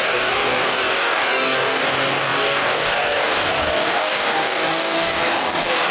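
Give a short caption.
A modified 2005 Dodge Ram 2500's Cummins inline-six turbo-diesel, with compound turbochargers and nitrous, making a loud full-throttle pull on a chassis dyno.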